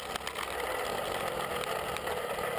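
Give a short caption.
Moped engine under way, its note repeatedly dropping and climbing again as the throttle is eased and reopened, with wind rushing over the microphone.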